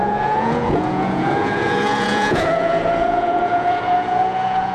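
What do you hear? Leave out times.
Pagani Huayra R Evo's naturally aspirated V12 racing engine accelerating hard through quick upshifts.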